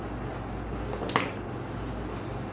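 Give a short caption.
Small clicks and rustles of a photocard and its pink cardboard sleeve being handled.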